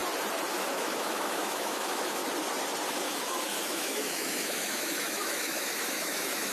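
Stream water rushing over rocks: a steady, even rush.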